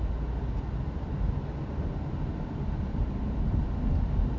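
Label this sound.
car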